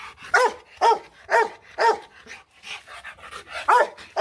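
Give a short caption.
Rottweiler giving a loud warning bark, only a first-level bluff threat and not an attack bark.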